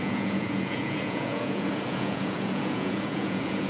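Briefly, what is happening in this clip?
1:16 radio-controlled Kirovets K-700 model tractor running while pulling a cultivator: a steady mechanical drone with a few brief high squealing glides, over the constant din of an exhibition hall.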